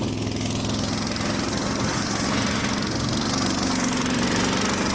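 Engine of a Rostin tracked swamp vehicle, louder right at the start, then running steadily as the vehicle drives along.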